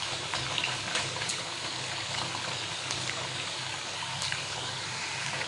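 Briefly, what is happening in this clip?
Sabudana vadas deep-frying in hot oil: a steady sizzle with a few sharp pops and crackles.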